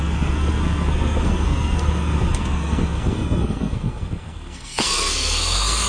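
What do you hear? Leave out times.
Landini tractor's diesel engine running steadily as it drives a bale wrapper.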